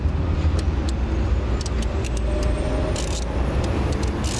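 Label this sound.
ratchet wrench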